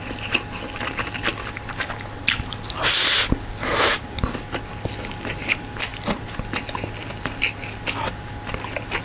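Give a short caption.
Close-miked chewing of frankfurter sausage and white rice: wet mouth clicks and small crunchy bites throughout.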